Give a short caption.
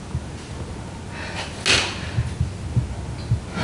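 Scattered knocks and clicks in a room.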